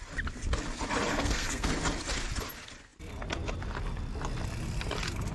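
A loud noisy sound with a few sharp cracks, lasting about three seconds and cutting off suddenly. It is followed by the sound of a mountain bike on a dirt trail: steady tyre and wind noise with scattered clicks and rattles.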